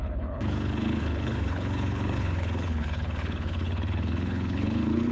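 Arctic Cat diesel ATV engine running as the quad is ridden. The sound changes abruptly about half a second in, and the engine's pitch rises near the end as it revs up.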